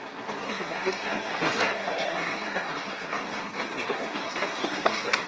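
Passenger train running, a steady rumble with the clatter of the wheels, heard from inside the compartment, with a few sharp clicks over it.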